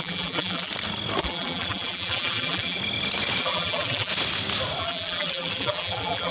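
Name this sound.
rustling vegetation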